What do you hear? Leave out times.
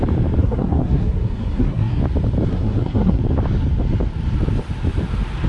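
Wind buffeting the microphone of a camera carried on a moving road bike: a steady, loud low rumble.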